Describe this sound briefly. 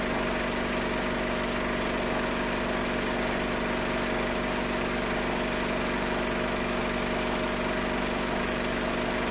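Steady, unchanging machine-like drone with hiss and a constant hum. It does not change as the streetcar approaches or at the cut, so it is noise in the recording or transfer rather than the streetcar itself.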